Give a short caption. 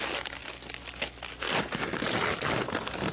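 Gift wrapping paper crinkling and tearing as a toddler unwraps a present.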